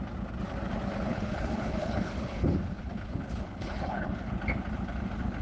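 Diesel dump truck engine running steadily at idle while the raised tipper bed is lowered. One sharp clunk sounds about two and a half seconds in as the bed comes down onto the frame.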